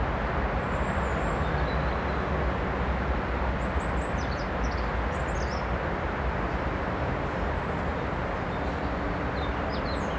highway, birds, wind in trees, river
metro, nature, car, truck, ambulance
France métropolitaine, France, 8 November